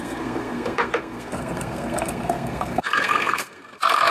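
Water running into a bottle as it is filled, with a couple of sharp clicks about a second in.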